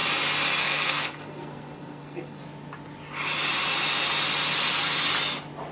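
E-cigarette being vaped: a steady hiss of air drawn through the atomizer as the coil fires, with a thin high whistle on top, in two draws. The first ends about a second in, and the second starts about three seconds in and lasts about two seconds.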